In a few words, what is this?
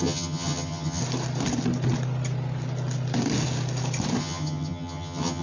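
packaging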